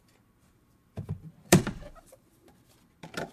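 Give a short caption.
A 2019 Panini National Treasures football box being handled and opened by hand: cardboard sliding and scraping, with a string of irregular knocks and thuds as it is pushed and set down on a wooden desk.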